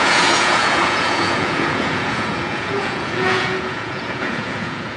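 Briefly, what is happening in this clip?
A train rolling past on steel rails, its wheels squealing with steady high-pitched tones and clicking over the rail joints.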